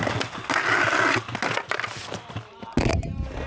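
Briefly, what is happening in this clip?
Skateboard wheels rolling on concrete pavement, broken by many sharp clacks of the board popping and landing.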